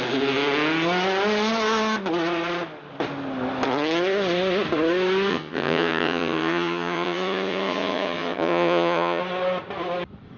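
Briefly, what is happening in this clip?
Rally car engines at full effort.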